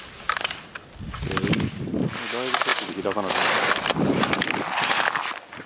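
A voice calling out loudly, "yoshi", in two stretches, over a hiss of ski edges scraping and carving on hard snow, with one sharp knock about half a second in.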